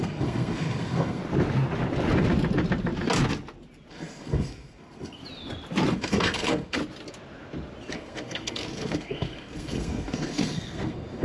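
Cab and body of a 1978 Ford F250 pickup rattling and clunking as the truck rolls slowly with the engine switched off, held only by being left in gear because the brakes have failed. Several sharp knocks, the loudest about three and six seconds in. Birds chirp faintly a few times.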